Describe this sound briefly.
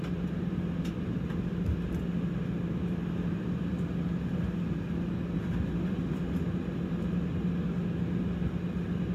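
Airbus A320 cabin noise while taxiing onto the runway: the jet engines running at low taxi power with a steady low hum, heard from inside the cabin.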